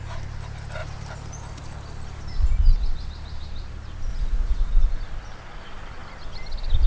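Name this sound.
wind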